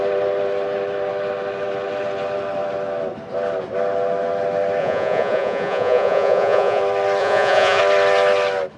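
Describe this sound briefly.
Steam whistle of McCloud River Railroad locomotive #19 blowing long blasts, a chord of several tones sounding together.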